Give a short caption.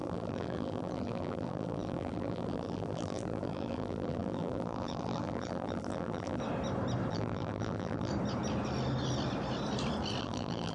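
Birds chirping and calling over a steady outdoor background hiss.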